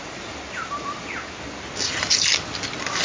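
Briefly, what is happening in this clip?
Kitchen knife knocking on a wooden cutting board in a handful of separate strokes while vegetables are cut, with the dry rustle of corn husks being pulled back.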